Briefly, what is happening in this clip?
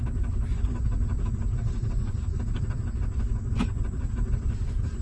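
A dog panting over a steady low rumble while newborn puppies nurse.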